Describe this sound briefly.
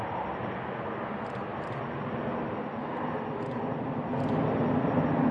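Boeing 757-200 jet engines at take-off thrust.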